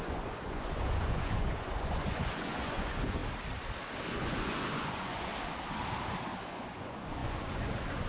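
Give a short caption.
Sea water rushing and splashing along the hull of the Exploration 52 sailing yacht under sail, with wind buffeting the microphone in gusts.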